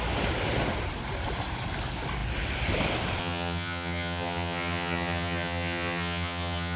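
Sea surf breaking and washing up a sandy beach in swells of steady rushing noise, with wind rumbling on the microphone.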